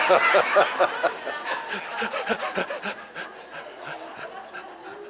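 Laughter that is loudest at first and dies away over about four seconds: a man laughing heartily at his own joke, with the room laughing along.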